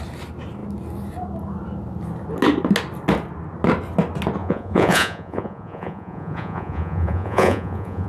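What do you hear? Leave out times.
A few scattered sharp taps and clicks as the fluff is handled.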